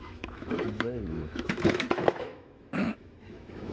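A low voice briefly in the background, with several sharp clicks and a short rustle about three seconds in as plastic pet bowls and a water bottle are handled on a store shelf.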